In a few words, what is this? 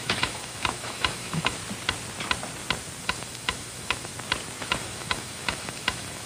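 clock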